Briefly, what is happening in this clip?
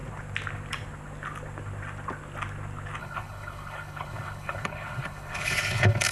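Close-up eating sounds of spaghetti and raw kenikir leaves: wet chewing and small lip-smacking clicks throughout.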